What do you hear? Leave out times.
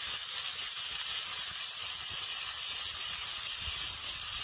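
Tomahawk steak sizzling on a hot flat-top griddle, a steady hissing sear.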